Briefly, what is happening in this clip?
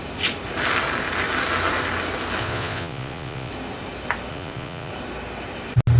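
Aerosol can of whipped cream spraying.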